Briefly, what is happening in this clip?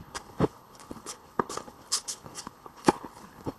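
Tennis rally on a hard court: sharp pops of the racket strings striking the ball.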